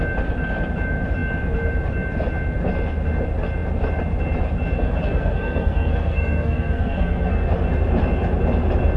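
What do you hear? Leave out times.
Train running with a low rumble that slowly grows louder, under a steady high whine that holds throughout.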